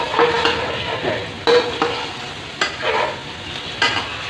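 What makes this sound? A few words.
frying onions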